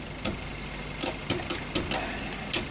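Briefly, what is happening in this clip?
Push-button combination padlock's metal buttons clicking as they are pressed in one at a time while the shackle is held under tension, feeling for which buttons bind.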